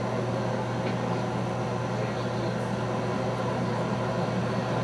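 Steady interior noise of a car driving along, engine and road noise running evenly under a constant low hum.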